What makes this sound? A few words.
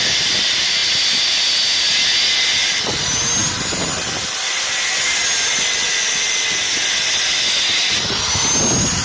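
angle grinder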